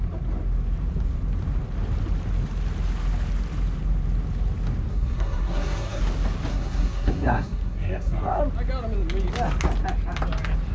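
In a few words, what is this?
boat engine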